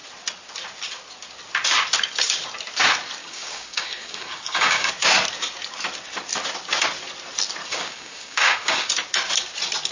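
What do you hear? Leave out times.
Irregular clicks, taps and rattles of plastic fluorescent-lamp holders and their metal mounting strip being handled and taken apart.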